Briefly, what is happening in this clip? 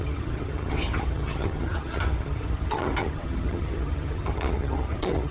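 Irregular sharp metallic clicks and scrapes of a hand screwdriver working the screws of a light switch in its wall box, about ten in all, over a steady low background rumble.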